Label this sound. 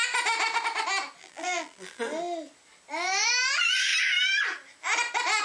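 baby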